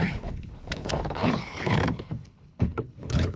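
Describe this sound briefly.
Irregular knocks, rubbing and water noise from a fishing kayak under way, close to the microphone, coming in uneven bursts.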